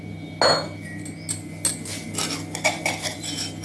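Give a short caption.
Steel pots, lids and ceramic dishes being handled and set down on a stone countertop: scattered clinks and knocks.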